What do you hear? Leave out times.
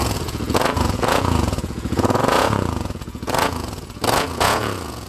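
Metal clanking, clicking and scraping of spanners and steel exhaust parts while a motorcycle's chrome exhaust silencer is unbolted and pulled off.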